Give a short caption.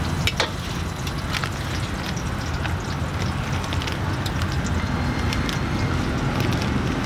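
Stir-frying in a wok over a gas burner.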